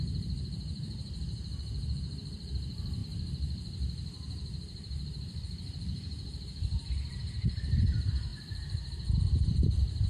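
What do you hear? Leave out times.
Insects droning at one steady high pitch.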